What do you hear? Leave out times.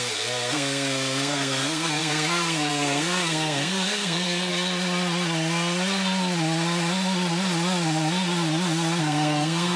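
Gas chainsaw cutting into a green butternut log, its engine pitch wavering under load.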